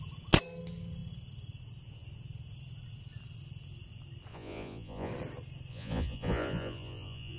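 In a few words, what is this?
air rifle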